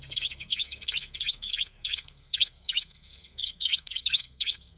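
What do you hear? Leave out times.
Bar-winged prinia (ciblek) singing hard.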